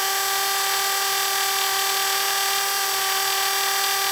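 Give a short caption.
Cordless drill drilling a small hole in a 3D-printed plastic part. Two short trigger blips.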